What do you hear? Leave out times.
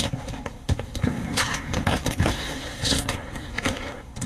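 A soldering iron's cord and round metal plug being handled and dragged across a workbench, giving irregular light clicks and rattles.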